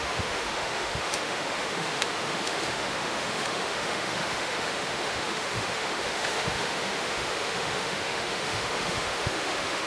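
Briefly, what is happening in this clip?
Shallow river rapids rushing steadily over rocks and stones.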